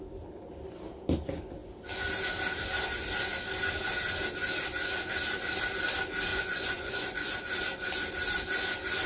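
A single knock about a second in, then a palm rubbing loose glitter into the sticky double-sided adhesive vinyl on a tumbler: a steady scratchy rubbing that goes on to the end.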